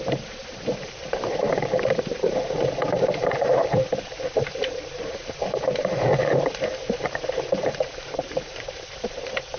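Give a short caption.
Underwater sound picked up through a camera's waterproof housing: a muffled, busy stream of clicks and knocks over a steady hum.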